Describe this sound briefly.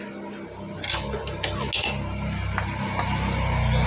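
Sharp clicks and light clatter of a soldering iron and a spring-loaded desoldering pump being handled and set to a circuit board.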